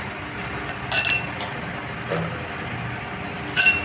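Three short ringing clinks of a glass bowl and a steel pressure cooker as bottle-gourd pieces are tipped into the cooker: one at the start, one about a second in, and one near the end.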